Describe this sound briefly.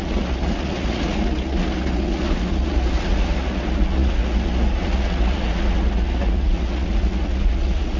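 A car driving on a rain-soaked road, heard from inside: a steady low engine and road rumble with tyre hiss that swells and eases.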